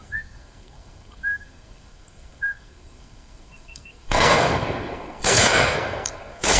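Three shotgun shots about a second apart, each with a fading tail. Before them come three faint, short bird chirps.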